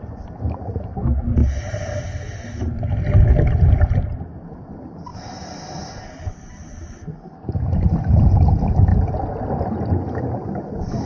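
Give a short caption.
Scuba diver breathing through a demand regulator underwater, about five breaths. Each inhale is a short hiss, and each exhale is a longer burst of low, rumbling exhaust bubbles.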